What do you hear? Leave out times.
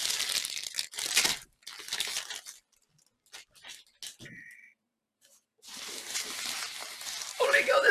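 Clear plastic wrapping crinkling and tearing as it is pulled off a large rolled diamond-painting canvas, in a run of rustling bursts.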